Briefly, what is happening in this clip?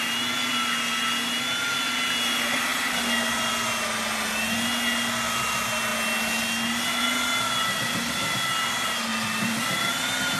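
Handheld electric belt sander running continuously against wooden framing, sanding the top edges flush. A steady motor whine that wavers slightly in pitch as the sander is pushed along the wood.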